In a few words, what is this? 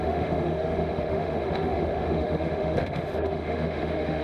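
mini bike engine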